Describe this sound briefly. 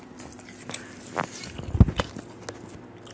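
Handling noise as the camera is picked up and moved on a table: scattered clicks and knocks.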